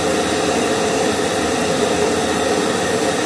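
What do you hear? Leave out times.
Handheld hair dryer blowing steadily: a rushing hiss with a steady motor hum.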